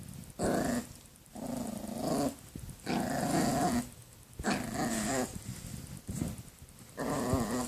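Small puppy growling as it tugs on a sock in play, a string of short growls about a second apart.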